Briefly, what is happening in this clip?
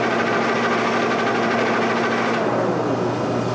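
Giddings & Lewis mill running with a steady mechanical hum of several tones.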